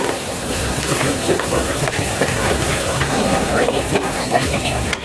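Pad thai noodles sizzling in a nonstick frying pan over a gas flame while a slotted spatula stirs and tosses them, with sharp clicks now and then as the spatula strikes the pan.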